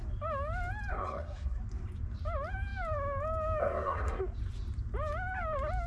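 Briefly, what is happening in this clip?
Newborn puppy crying: four wavering, whining cries.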